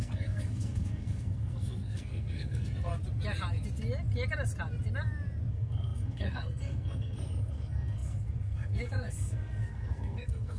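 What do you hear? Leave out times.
Steady low rumble of a moving passenger train heard from inside the coach, with indistinct voices over it.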